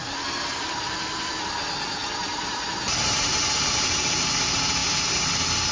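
Bosch electric drill running, drilling into the steel tang of a billhook clamped in a vise: a steady whir, much louder from about two and a half seconds in, then stopping abruptly near the end.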